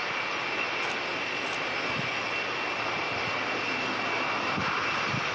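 Boeing 747's jet engines running at low taxi power: a steady rushing noise with a thin high whine over it.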